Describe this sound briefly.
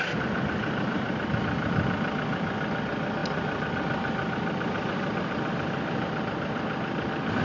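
Car engines idling, heard over several short cuts.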